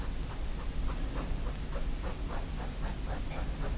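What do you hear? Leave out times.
Bristles of a filbert grainer brush scratching short, quick strokes across an acrylic canvas, flicking in fine fur hairs.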